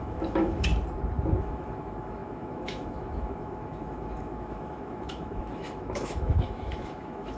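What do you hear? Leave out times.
Close-up eating sounds of banku with okra and spinach soup eaten by hand: wet squishing and smacking as fingers pinch the soft dough and scoop the soup, and chewing, in scattered bursts with a few louder clusters. A faint steady hum runs underneath.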